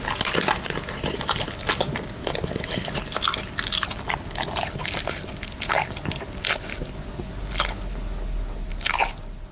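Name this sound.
chewing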